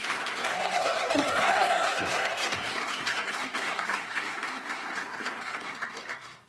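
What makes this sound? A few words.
applause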